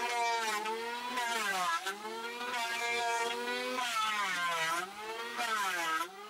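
Small engine running at high revs with a steady buzzing pitch that sags and recovers several times.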